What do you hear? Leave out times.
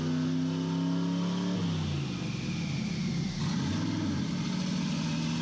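A twin-turbocharged LSX 427 V8 makes a full-throttle pull on a chassis dyno on about 10 psi of wastegate-spring boost.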